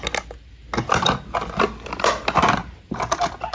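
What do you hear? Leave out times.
Irregular clusters of sharp plastic clicks and knocks from a toy container truck's plastic container and trailer being handled and fitted together.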